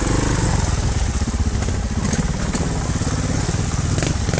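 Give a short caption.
Trials motorcycle engine running at low revs over loose rocks, with scattered sharp knocks and clatters from stones and the bike.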